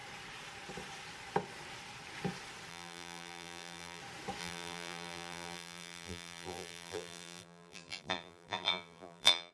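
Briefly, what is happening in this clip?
Vegetables and shrimp sizzling in a non-stick frying pan, stirred with a wooden spoon that knocks against the pan again and again.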